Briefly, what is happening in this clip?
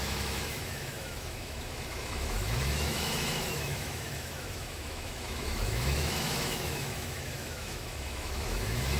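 Scania R450's 13-litre straight-six diesel idling steadily, heard from inside the cab.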